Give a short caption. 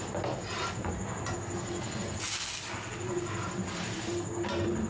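Steady rushing of a gas stove burner under an iron tawa, with a few light clicks and scrapes of metal tongs as a paratha is laid on the griddle and turned.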